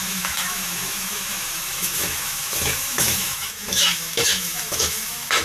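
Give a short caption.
Red ant eggs and beaten egg frying in a wok as they are stirred.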